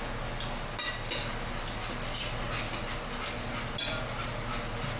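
A fork clinking against a plate as someone eats: a few sharp clinks, the loudest about a second in and again about four seconds in.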